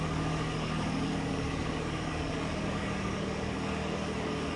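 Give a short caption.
John Deere 1023E compact tractor's three-cylinder diesel engine running steadily at idle.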